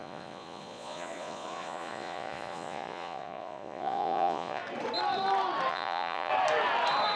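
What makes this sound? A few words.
crowd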